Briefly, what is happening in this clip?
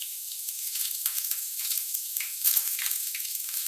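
Hot oil sizzling and crackling in a kadai as cumin seeds, garlic cloves and whole dried red chillies fry for a tempering (vaghar), a steady hiss dotted with quick pops.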